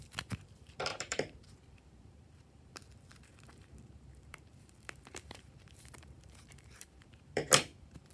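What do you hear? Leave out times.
Plastic zip bag crinkling and rustling in short bursts as fingers handle and work soft clay out of it.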